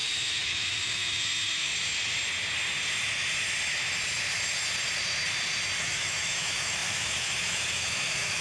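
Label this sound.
jet engine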